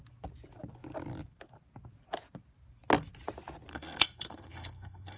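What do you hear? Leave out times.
Screwdriver turning and scraping in a car door trim panel screw, with irregular metal-on-plastic clicks, taps and scrapes and a few sharper single clicks.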